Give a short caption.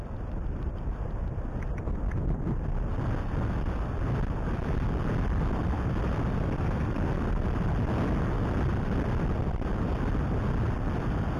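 Loud wind buffeting the action camera's microphone as the horse is ridden along, a steady roar that covers most other sound.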